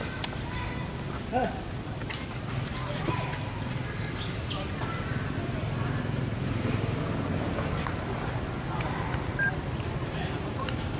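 Steady, high-pitched insect drone holding one unbroken tone, over faint outdoor ambience with a couple of brief, faint calls.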